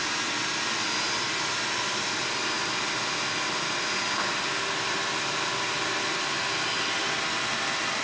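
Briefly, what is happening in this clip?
Steady whirring hum of a running fan motor, even throughout, with a few faint steady tones over it.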